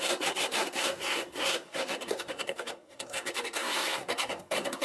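Rapid, scratchy rubbing and scraping by a hand close to the microphone, with a short break about three seconds in.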